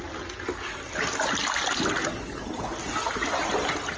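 Shallow water splashing and trickling in uneven bursts, stirred by someone catching crayfish by hand; the splashing is busiest between about one and two seconds in.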